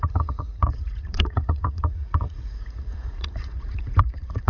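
Seawater sloshing and splashing irregularly against a camera bobbing at the water's surface, over a steady low rumble of water and wind on the microphone.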